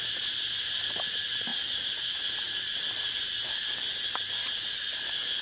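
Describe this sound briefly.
Dense, steady chorus of night insects, a continuous shrill trill that does not let up, with a few faint scattered clicks beneath it.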